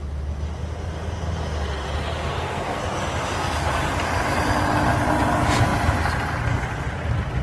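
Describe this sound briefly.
Model diesel multiple-unit train running along the track past close by.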